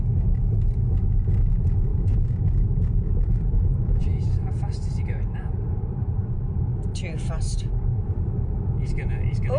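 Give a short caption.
Road noise inside a moving car at speed.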